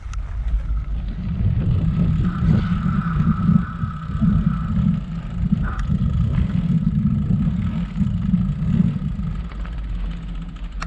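Mountain bike ride heard through a handlebar-mounted GoPro: wind buffeting the microphone and tyres rumbling over a packed-dirt trail, with occasional clicks and rattles from the bike.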